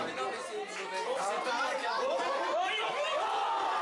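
Many voices shouting and chattering over one another at an amateur football match, with one drawn-out call near the end.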